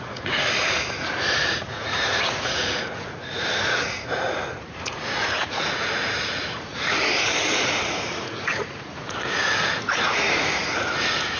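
Two people kissing: breathing through nose and mouth in repeated breaths, with a few sharp wet lip smacks in the second half.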